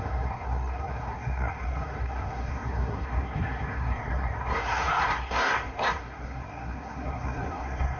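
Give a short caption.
A diesel engine idles with a steady low rumble while a vehicle horn sounds.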